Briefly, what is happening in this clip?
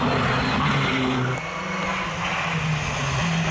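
Škoda Fabia R5 rally car's turbocharged 1.6-litre four-cylinder engine revving hard, its pitch climbing and dropping over and over through gear changes, with the tyres sliding on gravel.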